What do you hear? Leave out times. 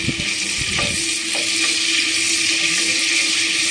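Oil and butter sizzling steadily in a kadai as whole bay leaves fry.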